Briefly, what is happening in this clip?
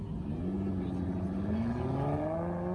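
A car engine revving as it accelerates.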